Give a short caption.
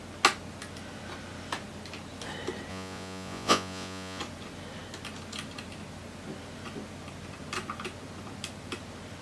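Scattered faint clicks and light taps of plastic parts as a laptop's keyboard deck is handled and its ribbon-cable connector fitted.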